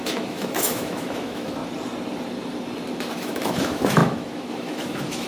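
Kittens pawing and climbing on a wire exercise pen, the metal wires giving a few short rattles (once about a second in, then again near four seconds), over a steady low hum.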